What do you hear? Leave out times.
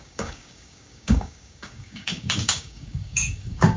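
Knife cutting raw chicken on a wooden cutting board.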